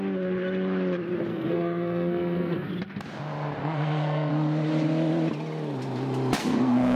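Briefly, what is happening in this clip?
Rally car engines at full throttle: one car pulls away through several upshifts, the engine note dropping at each gear change.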